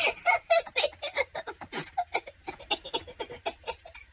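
A child laughing hard in a long fit of quick, repeated bursts that fade out about four seconds in.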